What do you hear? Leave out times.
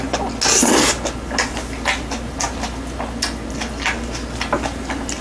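A person slurping and chewing jjapagetti black-bean instant noodles.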